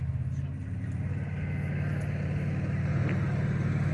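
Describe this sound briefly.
A motor vehicle's engine idling close by.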